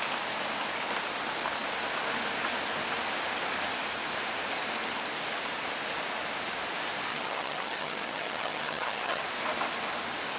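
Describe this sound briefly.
Cloudburst: heavy rain pouring down in a steady, even hiss.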